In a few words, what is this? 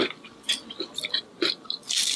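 chewing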